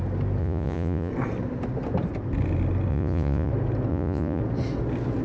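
Steady low rumble of a car driving, heard from inside the cabin: engine and road noise at a constant speed.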